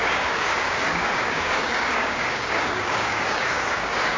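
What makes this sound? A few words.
audience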